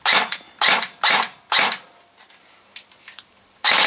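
Bolt BR4 Elite Force electric airsoft rifle with the Bolt Recoil Shock System, fired in single shots. There are four sharp shots in under two seconds, each with the gearbox cycling and the recoil weight kicking. A few faint clicks follow, then another shot near the end.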